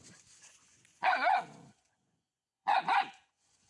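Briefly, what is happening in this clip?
A puppy barking.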